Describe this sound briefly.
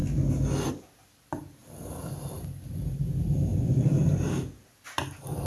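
A blade scraping and rubbing at emulsion-painted plasterboard in three long passes with short pauses between, as the poorly bonded matt paint coat is picked off in flakes.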